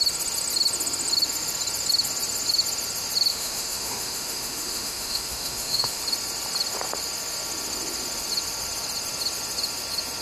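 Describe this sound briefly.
An evening chorus of crickets and other insects in a rural meadow.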